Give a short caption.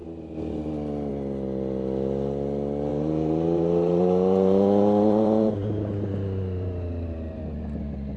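Triumph Street Triple RS 765's three-cylinder engine through an SC Project S1 exhaust, heard from the saddle while riding.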